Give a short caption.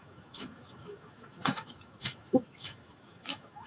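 Steady high-pitched chorus of crickets, with scattered sharp clicks and snips of a hand blade cutting weeds at the ground.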